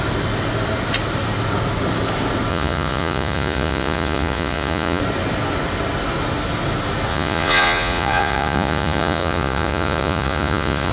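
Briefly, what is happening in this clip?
CNC horizontal foam cutting machine running, its band knife and drive giving a steady mechanical drone with a low hum.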